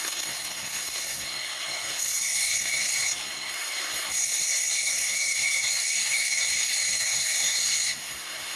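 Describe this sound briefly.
Drill Doctor 500X drill bit sharpener switching on and running, its wheel grinding the tip of a heat-damaged drill bit with a loud, hissing grind.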